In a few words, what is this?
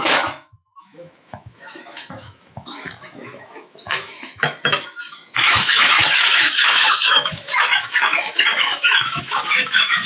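anvil work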